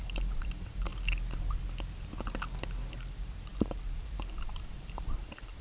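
Inaudible ASMR whispering close to the microphone: wet lip and mouth clicks and breathy puffs with no clear words, clicking irregularly throughout.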